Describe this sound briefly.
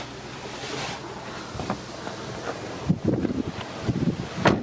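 Clicks, knocks and rustles of a handheld phone camera as a person climbs out of a car.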